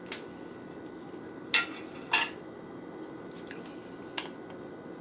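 A glass pickle jar and a drinking glass being handled, with the jar's lid worked off: a handful of separate sharp clicks and clinks, the loudest two close together about one and a half seconds in.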